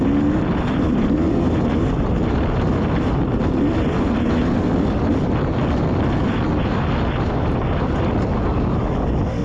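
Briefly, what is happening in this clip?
Dirt bike engine ridden along a trail, its pitch rising and falling continually as the throttle is opened and rolled off.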